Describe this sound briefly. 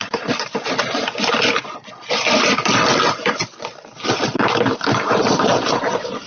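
Pink floral gift-wrapping paper crinkling and tearing as a package is pulled open by hand.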